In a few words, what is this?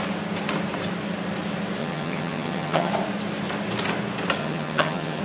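room tone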